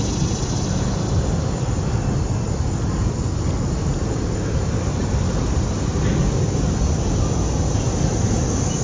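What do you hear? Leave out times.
Mixed freight train's cars rolling across a stone arch bridge: a steady, continuous rumble of wheels on rail.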